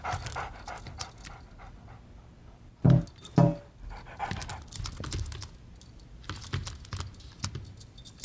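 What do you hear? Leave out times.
A dog moving about, with faint jingling like collar tags and scattered light clicks.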